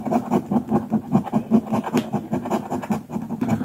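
A coin scraping the silver coating off the bonus spot of a paper lottery scratch ticket, in quick, even strokes about four a second.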